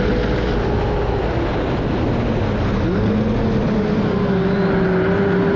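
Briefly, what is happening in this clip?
Racing powerboat engine at high revs, loud and steady.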